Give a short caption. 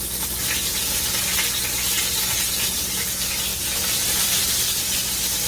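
Flour-dredged cube steaks frying in hot oil in a skillet, a steady sizzle, with a low steady hum underneath.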